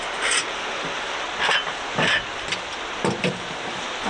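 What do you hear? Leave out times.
Close-up handling of metal and wooden camping gear: a run of short clinks, clacks and knocks.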